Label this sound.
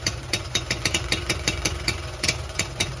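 motorcycle engine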